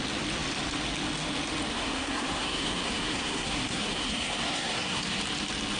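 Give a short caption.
Z-scale model trains running on the layout's track.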